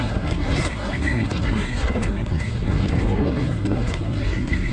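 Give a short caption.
Mountain bike rolling down a dirt trail: steady tyre and air rumble from riding, with small scattered clicks and rattles from the bike.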